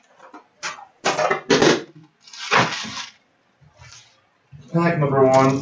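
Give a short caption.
A metal trading-card tin and its foil card packs being handled.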